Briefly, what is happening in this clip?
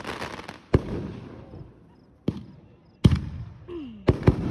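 Fireworks going off.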